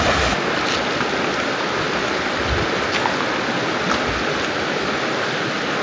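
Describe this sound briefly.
Outdoor wind.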